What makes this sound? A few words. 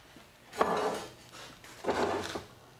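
MIG welder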